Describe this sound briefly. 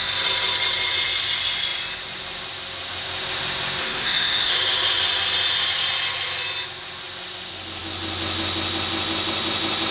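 Belt grinder running, its abrasive belt grinding a Damascus steel knife blade. The grinding sound shifts in pitch and level a few times as the work changes.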